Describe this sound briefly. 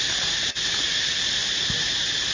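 Steady forest insect chorus.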